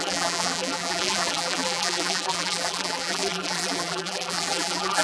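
A steady hissing background noise, with one sharp click just after the start and a few faint short sounds near the end.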